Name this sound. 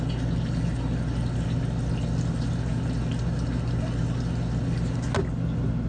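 hum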